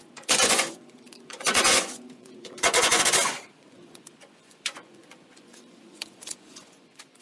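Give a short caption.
Ratchet wrench clicking in quick runs as fender bolts are backed out from under the car.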